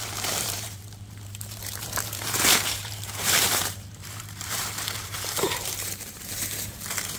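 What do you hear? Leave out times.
Dry fallen leaves rustling and crackling as a gloved hand pushes through the forest-floor litter, in irregular bursts with short pauses between.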